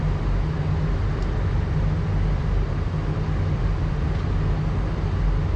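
Steady flight-deck noise of an Airbus A319 descending with its engines at idle thrust: a constant rush of air with a steady low hum underneath.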